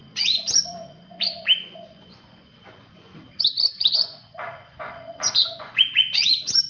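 A caged cucak ranting leafbird singing: loud clusters of sharp chirps, each sweeping quickly downward in pitch, coming in several bursts with short pauses between them.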